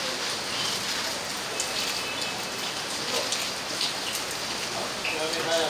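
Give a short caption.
Press photo-call room.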